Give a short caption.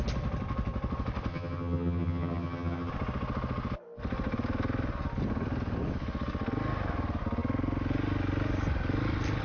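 KTM motorcycle engine running under changing throttle, its pitch rising and falling.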